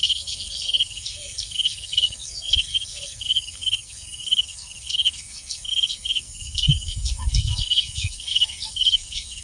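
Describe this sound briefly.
Outdoor rural ambience.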